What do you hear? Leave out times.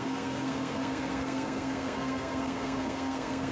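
Twin outboard motors running at high speed on a speedboat under way: a loud, steady engine drone with a strong hum, mixed with the rush of water and wind.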